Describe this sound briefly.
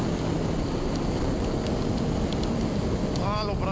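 Suzuki Hayabusa inline-four engine running steadily in sixth gear at highway speed, buried under heavy wind rush on the microphone.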